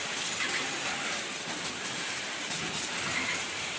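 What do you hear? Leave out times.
WL-S800 wire both-ends connector housing assembly machine running: a steady mechanical clatter and hiss, with many sharp clicks from its working heads.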